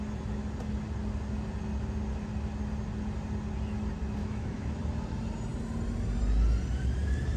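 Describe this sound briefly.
Boeing 717's twin Rolls-Royce BR715 turbofans: a steady hum and rumble.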